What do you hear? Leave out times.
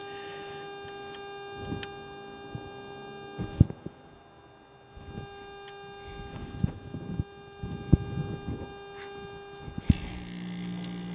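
A steady hum with a few light knocks.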